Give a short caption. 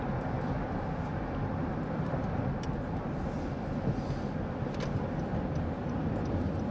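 Steady road and engine noise of a Honda car heard from inside its cabin while driving in traffic.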